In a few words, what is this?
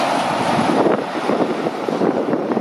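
truck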